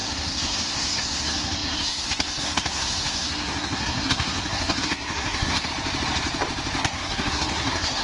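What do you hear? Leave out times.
Stationary single-cylinder diesel engine running steadily, driving a large circular saw blade that rips through a young coconut-wood log, the saw's hiss layered over the engine's firing.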